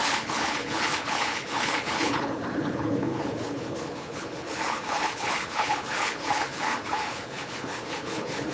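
Small paint roller rubbing up and down a plaster wall, faint and in quick repeated strokes, as it spreads paint.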